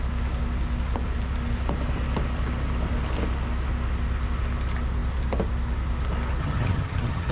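Dump truck's diesel engine running steadily at a low drone, heard from inside the cab, with scattered light clicks and knocks over it.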